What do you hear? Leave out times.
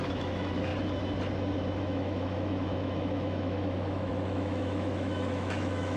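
Wood chipper's engine running steadily at a constant speed.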